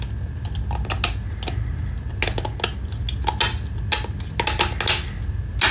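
3D-printed plastic planetary roller-screw parts clicking and clacking as they are turned and fitted by hand: irregular sharp clicks, the loudest few clacks coming in the second half.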